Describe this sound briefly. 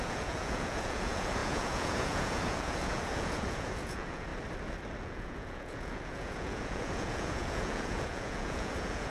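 Wind rushing over the onboard camera of an unpowered discus-launch glider in flight: a loud, steady rush of air with no motor, easing and swelling a few times.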